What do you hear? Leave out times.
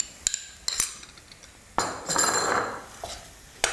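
Steel spoon scraping and knocking against a kadhai as chana dal and mawa are stirred and fried in ghee. A few scattered clicks come first.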